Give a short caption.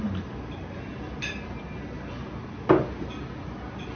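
Dishes and cutlery clinking at a table.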